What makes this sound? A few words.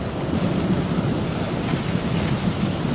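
wind noise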